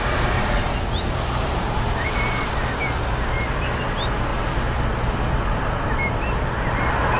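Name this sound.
birds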